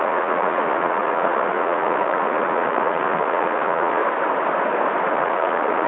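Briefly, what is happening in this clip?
Shallow rocky river rushing steadily over stones in small rapids, a constant dense hiss of moving water.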